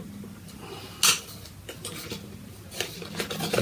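Scissors snipping through plastic packaging ties on cardboard: one sharp snip a little over a second in, then a few faint clicks and rustles.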